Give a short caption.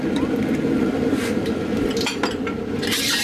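Oil being wiped and spread around a hot wok to season it, with a metal wok spatula scraping and clinking against the steel. Underneath runs the steady roar of the propane wok burner.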